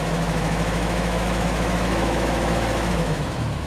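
Jeep engine being revved: the revs climb and are held for a couple of seconds, then drop back toward idle near the end.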